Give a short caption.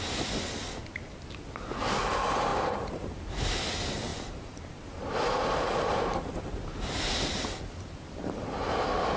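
A man breathing hard through a strenuous seated core exercise.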